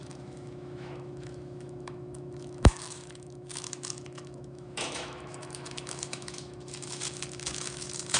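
Plastic shrink wrap being torn and peeled off a Blu-ray case, crinkling in rapid crackles through the second half. One sharp click about two and a half seconds in is the loudest sound.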